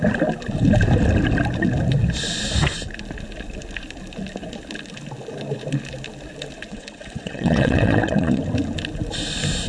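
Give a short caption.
A scuba diver breathing through a regulator, heard underwater. Each breath in is a short high hiss, and each breath out is a longer surge of bubbling, several breaths apart.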